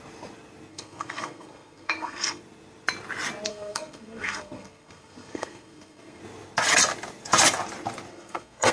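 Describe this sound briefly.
A knife scraping around the inside of a ceramic bowl and tapping against it to loosen set jelly.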